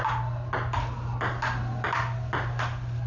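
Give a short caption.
Table tennis rally.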